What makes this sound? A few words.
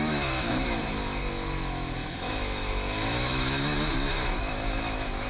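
ATV engine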